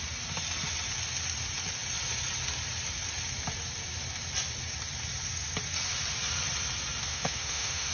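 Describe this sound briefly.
Charcoal briquettes burning in a grill, hissing and crackling steadily with scattered small pops.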